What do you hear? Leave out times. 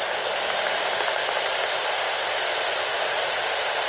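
Bat detector hissing steadily.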